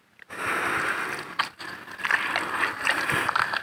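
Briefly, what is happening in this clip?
Wet mud squelching and splashing as hands dig into a waterlogged mud hole.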